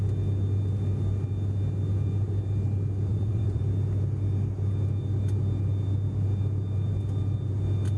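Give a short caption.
Steady low drone of an aircraft in flight heard from inside the cabin: engine and airflow noise, with a faint steady whine above it.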